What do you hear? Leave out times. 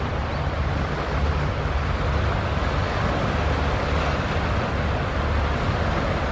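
Steady wind rumbling on the microphone over an even wash of sea noise.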